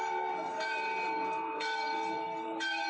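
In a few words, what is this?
temple bell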